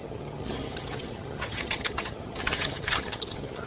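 Clear plastic sticker packaging crinkling and rustling as it is handled: a soft rustle about a second in, then a run of short crackles through the middle.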